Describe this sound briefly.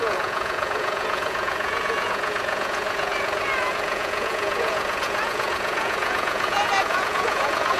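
A farm tractor's engine running steadily close by as it pulls a loaded trailer.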